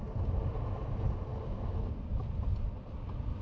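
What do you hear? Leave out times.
Wind noise on the microphone of a camera mounted on a moving bicycle riding along an asphalt road, a steady low rumble with the even hum of its knobby mountain-bike tyre rolling on the tarmac.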